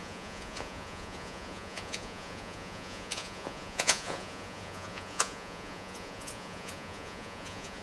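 Scattered light clicks and taps of a small screwdriver and screw working at the plastic handle housing of a professional hair-straightening flat iron, with a louder cluster of clicks about four seconds in and a sharp click about a second later.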